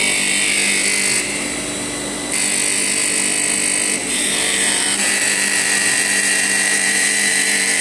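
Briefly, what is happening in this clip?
CNC wood lathe running, its cutter shaving a spinning wooden blank into a beaded spindle: a steady machine whine over a dense hiss of cutting.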